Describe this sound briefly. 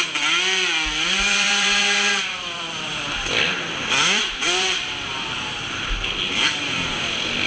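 Yamaha YZ125 two-stroke single-cylinder motocross engine at racing speed, its pitch rising and falling again and again as the throttle is opened and closed through the gears and corners, with short spells of held revs.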